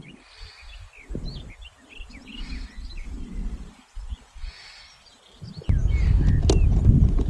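Birds chirping and singing, many short high calls in quick succession. About five and a half seconds in, wind buffets the microphone with a loud low rumble, and a couple of sharp clicks follow.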